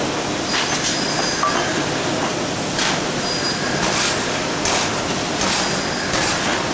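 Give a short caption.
D51 ring rolling mill rolling a red-hot forged ring: loud, steady machine noise, with scattered metallic knocks and brief high squeals as the rolls work the ring.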